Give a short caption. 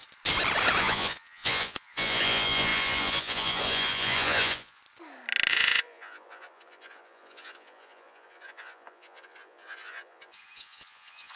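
Electric jigsaw cutting through 3/4-inch plywood, a loud rasping buzz with several brief breaks, for most of the first two-thirds.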